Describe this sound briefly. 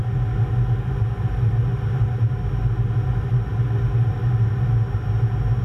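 Steady cockpit noise inside an Aero L-29 Delfin jet trainer in flight: the drone of its Motorlet M-701 turbojet and the air rushing past the canopy. A strong low hum with a few fainter steady tones above it, unchanging throughout.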